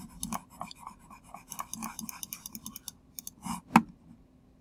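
Computer pointing device in use: a run of small scratchy ticks as eraser strokes are worked in, then a single sharp click about four seconds in as a layer is picked in the Layers panel.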